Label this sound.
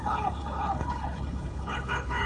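car horn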